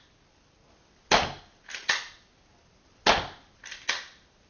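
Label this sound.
airsoft pistol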